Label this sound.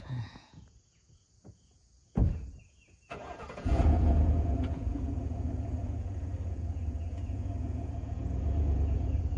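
truck engine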